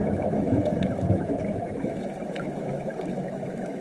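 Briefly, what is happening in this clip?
Underwater reef ambience heard through a GoPro's waterproof housing: a steady muffled rush of water with scattered faint clicks.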